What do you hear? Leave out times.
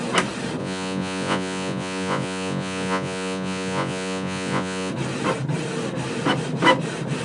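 Canon Pixma TS3420 inkjet printer printing a page.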